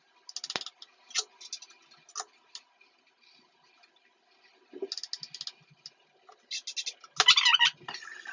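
Kitchen knife cutting avocado on a cutting board: quick runs of sharp taps and clicks, the loudest run near the end. A short rush of tap water follows.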